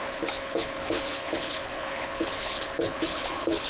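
Dry-erase marker writing on a whiteboard: faint, short squeaks, about eight, at an uneven pace as each letter stroke is drawn.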